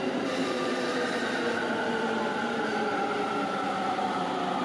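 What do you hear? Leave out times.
Electric train slowing down on the tracks.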